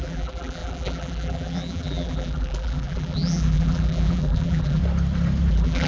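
A low, steady engine hum grows louder from about two seconds in, with a few short bird chirps over it and a brief burst of noise near the end.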